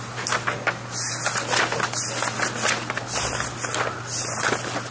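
Paper rustling with many small clicks and handling noises, as ballot sheets are handled and sorted, over a steady low electrical hum.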